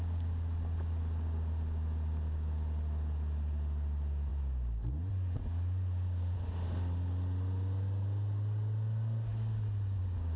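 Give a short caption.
Exhaust note of a Toyota MR2 AW11's four-cylinder engine, heard right at the tailpipe while driving, through a 2-inch mandrel-bent pipe, a Magnaflow 14210 muffler and a resonated tip.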